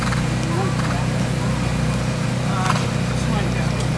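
Horse trotting on grass, its soft hoofbeats heard over a steady low outdoor hum.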